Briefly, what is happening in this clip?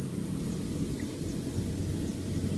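Distant farm machinery engine running with a steady low rumble and hum, along with a few faint high chirps.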